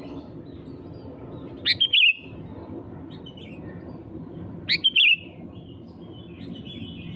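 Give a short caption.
Sooty-headed bulbul calling.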